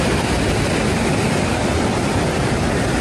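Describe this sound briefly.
Waterfall rushing: a steady, even roar of falling water with no break.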